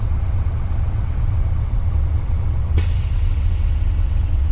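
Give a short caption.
GMC T7500 truck engine running steadily at standstill, heard from inside the cab.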